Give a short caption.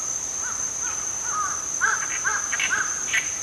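Oriental reed warbler singing: bouts of rapid, harsh, chattering phrases with short pauses between them. A steady high-pitched insect trill runs underneath throughout.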